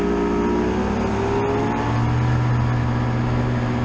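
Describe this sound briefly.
Bass boat outboard motor running under way.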